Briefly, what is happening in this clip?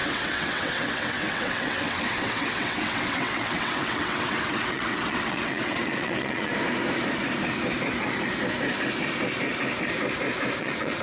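Model Polar Express steam locomotive No. 1225 and its passenger cars running on three-rail O-gauge track.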